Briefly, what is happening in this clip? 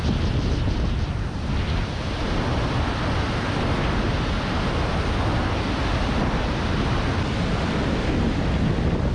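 Steady roar of rushing water from a mountain waterfall and its fast snowmelt creek, with wind buffeting the microphone.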